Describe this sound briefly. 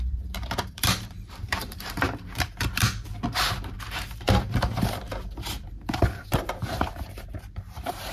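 Hands handling plastic DVD cases and a cardboard slipcover.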